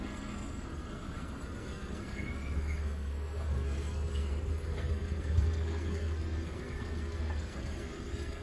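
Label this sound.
traffic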